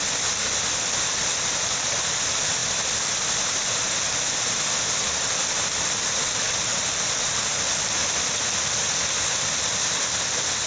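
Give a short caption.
Steady rush of river water flowing, an even hiss that never changes.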